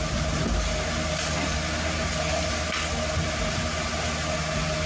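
A steady mechanical hum with a constant tone above it, and two faint light clicks about a second and a half and three seconds in.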